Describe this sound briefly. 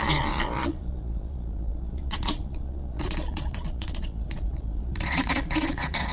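Grey Oriental Shorthair cat chattering: rapid clicking 'ek-ek-ek' runs in about four bursts.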